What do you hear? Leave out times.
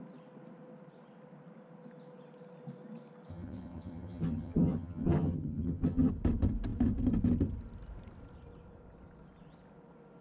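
Steady hum of a Torqeedo electric kayak outboard running, with water noise under the hull.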